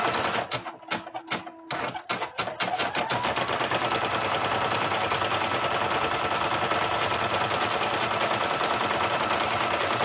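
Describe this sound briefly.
Brother PE770 single-needle embroidery machine stitching at speed: a fast, even clatter of needle strokes over a steady motor whine. It is sewing the first outline onto the towel, the placement stitch.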